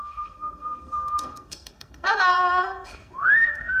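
A person whistling long, steady single notes to call a cat; the second note rises up into its pitch and holds. A short high-pitched voiced call and a few sharp clicks come between the notes.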